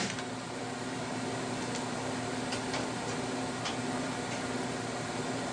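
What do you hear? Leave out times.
Injection molding machine running.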